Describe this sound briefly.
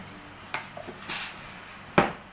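Kitchen handling sounds.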